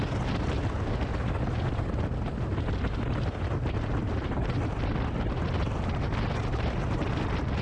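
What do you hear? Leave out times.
Wind buffeting the microphone on a touring motorcycle cruising at highway speed. It gives a loud, steady rumble and rush, with the bike's engine and road noise blended into it.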